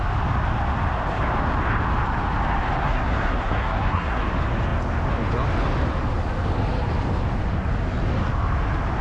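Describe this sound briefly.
Wind buffeting the microphone over the sea below.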